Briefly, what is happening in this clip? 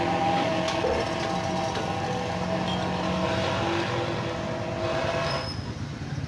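A motor running close by.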